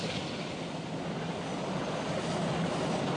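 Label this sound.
steam train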